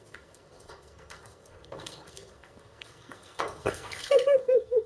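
A ferret splashing and paddling about in shallow bathwater in a bathtub, with light scattered splashes. Near the end there is a loud knock, then a quick run of four short pitched calls.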